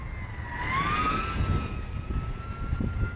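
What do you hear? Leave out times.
High whine of the E-flite UMX Aero-Commander's electric motors as the small twin-engine RC model plane flies.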